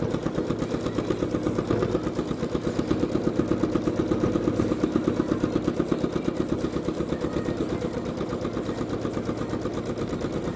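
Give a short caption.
Janome Skyline S9 sewing machine free-motion stitching with a spring-loaded darning foot: a rapid, even run of needle strokes, swelling a little louder a few times.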